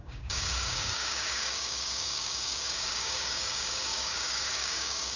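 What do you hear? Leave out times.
Belt grinder running with a forged railroad-spike letter opener held against the belt: a loud, steady grinding hiss that shifts in tone a few times.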